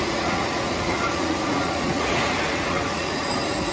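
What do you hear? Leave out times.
Semi-automatic folder-gluer for cardboard boxes running steadily: a continuous mechanical noise from its conveyor belts and rollers feeding folded carton blanks.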